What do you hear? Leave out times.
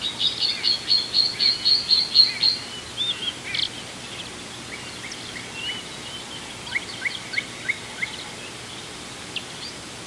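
Birds calling at a watering hole.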